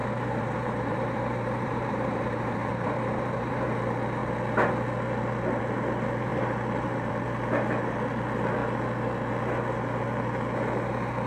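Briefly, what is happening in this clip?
Handheld gas torch burning steadily with a rushing hiss and a low hum under it, while glass rods are heated in its flame; a few light clicks come now and then.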